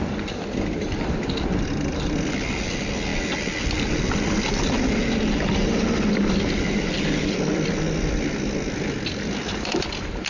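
Mountain bike rolling along a dirt singletrack trail: a steady rumble of tyres on the ground with drivetrain and frame rattle, and a few sharp knocks about nine seconds in.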